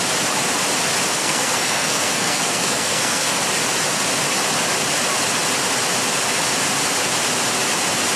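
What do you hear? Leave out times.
Mountain creek rushing over granite boulders: a steady, even rush of white water.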